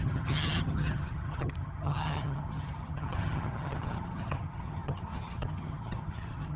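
A goalkeeper's hard breathing close to a head-mounted action camera, with two clear breaths about a half and two and a half seconds in and another swell near the end. A football is being tapped and footsteps land on artificial turf as short sharp knocks, over a steady rumble of wind on the microphone.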